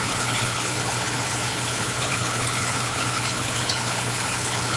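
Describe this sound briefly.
Reef aquarium equipment running: a steady pump hum under water trickling and bubbling, with faint scattered drips.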